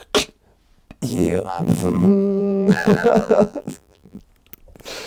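Beatboxing mouth sounds: a sharp snare-like click, then voiced bass sounds with a held hum for about half a second, breaking into short choppy bursts of laughter, with a breathy exhale near the end.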